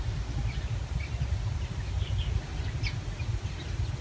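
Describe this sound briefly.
Small birds chirping here and there, short high calls scattered throughout, over a steady low rumble.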